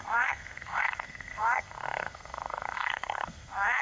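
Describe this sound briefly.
Green water frogs croaking.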